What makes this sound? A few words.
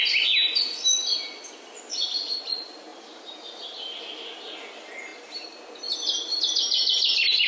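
bird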